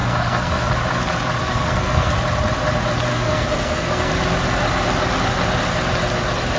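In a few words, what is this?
truck engine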